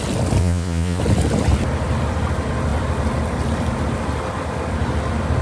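Boat's engine running steadily under way, a low hum mixed with the rush of water past the hull and wind on the microphone.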